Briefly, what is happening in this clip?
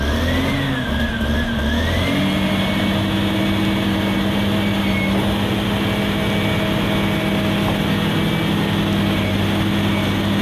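Caterpillar D6R crawler dozer's diesel engine running as the machine drives and turns on its steel tracks, with a steady high whine over the engine note.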